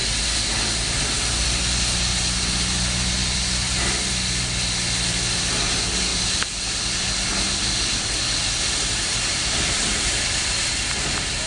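Southern Pacific 4449, a GS-4 4-8-4 steam locomotive, standing and hissing steam steadily. A low hum runs under the hiss for several seconds, and a sharp click sounds about six and a half seconds in.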